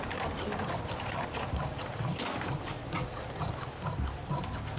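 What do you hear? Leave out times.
Scissors cutting out jacket fabric: a run of irregular snips as the blades close through the cloth, with a few louder clicks among them.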